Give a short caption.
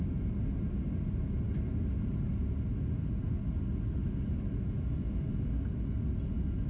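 Steady cabin noise inside a jet airliner on descent: a low rumble of engines and rushing air, with faint steady whining tones above it.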